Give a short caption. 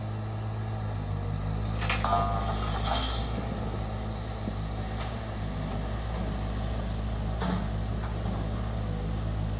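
Volvo EC210 hydraulic excavator's diesel engine running steadily under load as the machine digs and swings, with scattered sharp knocks and scrapes from the bucket working rock.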